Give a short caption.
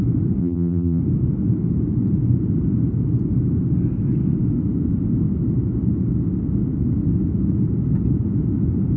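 Steady low cabin rumble inside a Boeing 737 MAX 9 in flight: the CFM LEAP-1B engines and the airflow over the fuselage during the descent.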